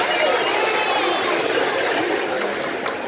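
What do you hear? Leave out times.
Speech echoing in a large hall.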